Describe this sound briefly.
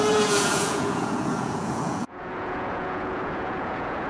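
Steady rush of air and electric motor drone picked up by the onboard camera of a twin-motor AtomRC Swordfish FPV plane in fast, low flight.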